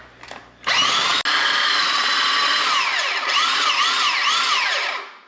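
Small electric food processor (mini chopper) running as its blade chops beef liver: a steady motor whine starting about half a second in. Its pitch wobbles up and down about four times in the second half, then the motor winds down near the end.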